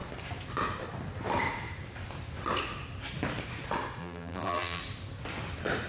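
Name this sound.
pickleball paddle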